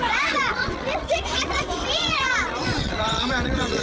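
Young children's high-pitched excited voices and squeals, in two bursts, over the background chatter of a crowd.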